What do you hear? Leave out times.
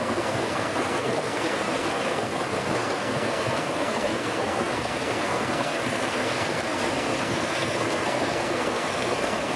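Shallow stream water rushing steadily over rocks.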